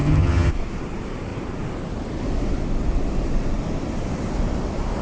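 Ocean surf breaking and foam washing up the sand, a steady rushing wash. Wind rumbles on the microphone in the first half-second, then eases.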